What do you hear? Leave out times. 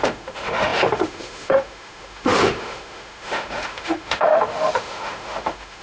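Handling noise of a leather-covered keyboard folio case being lifted out of its cardboard presentation box and set down on a table: irregular scrapes, rubs and soft knocks.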